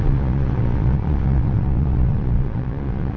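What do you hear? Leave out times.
A car driving, heard from inside the cabin through a drive recorder: a steady low rumble of engine and road noise that swells and dips slightly.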